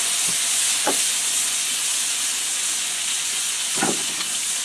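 Butter in a cast iron skillet sizzling over a wood fire, just after garlic, jalapeños, parsley, lemon juice and seasonings have gone in. It is a steady hiss with a few short pops.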